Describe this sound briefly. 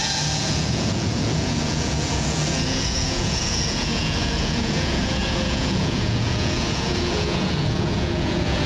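Steady loud rumble of stage fire effects: gas-fed flames burning across the set.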